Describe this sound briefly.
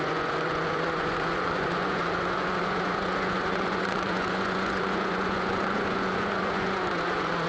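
Vintage West Bend two-stroke kart engine running hard, heard onboard the kart.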